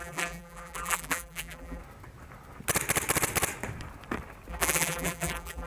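First Strike T15 paintball marker firing on full auto: two rapid bursts, about two and a half and four and a half seconds in, after a few scattered single shots.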